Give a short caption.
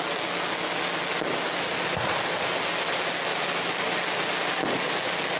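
Aerial fireworks display.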